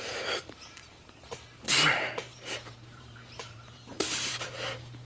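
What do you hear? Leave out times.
A man breathing hard and sharply while pressing heavy dumbbells.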